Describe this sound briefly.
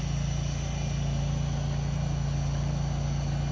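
Delivery truck's engine running steadily while the cabin is moved into place.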